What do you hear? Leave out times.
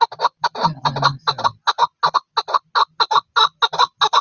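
Female chukar partridge calling.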